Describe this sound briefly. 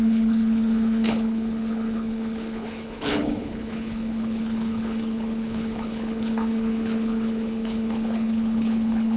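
Hydraulic waste compactor running with a steady low hum from its pump while mixed waste is swept out of the hopper.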